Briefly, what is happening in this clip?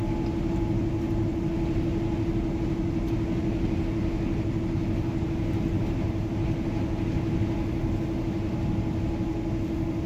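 Semi truck's diesel engine and road noise heard inside the cab at steady highway cruise: an even low drone with a constant hum.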